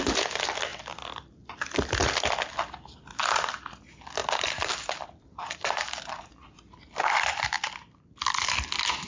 Wet Crunching 3
Wet crunching sounds of a bell pepper. Could be used for a zombie eating brains, or maybe some fast growing vines in a cave. Or perhaps stepping on some wet earth. Slightly echo room. Endless opportunities.
Recorded on a Blue Yeti Microphone. Background noise removal.
apple, bell, bite, chew, crunch, eat, grow, interior, munch, pepper, vines, wet, zombie